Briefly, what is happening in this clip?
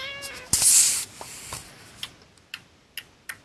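Rustling and clicking handling noise as a hand-held camera is moved over bedding.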